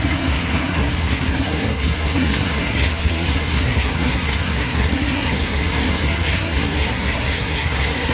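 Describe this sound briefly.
Three Alco C628 diesel-electric locomotives, each with a 16-cylinder Alco 251 engine, pulling away under power with a train of empty ore cars.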